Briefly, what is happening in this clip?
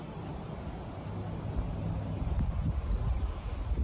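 Rushing of a brown, flood-swollen river heard from a distance as a steady wash.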